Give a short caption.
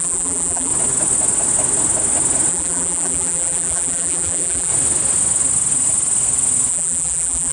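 Steady, high-pitched chirring of crickets on a summer night, an unbroken chorus with no thunder heard.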